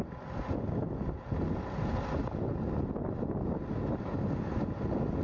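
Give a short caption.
Diesel engine of a Mercedes-Benz 2429 concrete pump truck running steadily, with wind buffeting the microphone.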